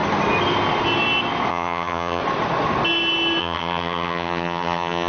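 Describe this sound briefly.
Dense city traffic of cars, motorbikes and auto-rickshaws, engines running steadily, with frequent short horn honks from many vehicles.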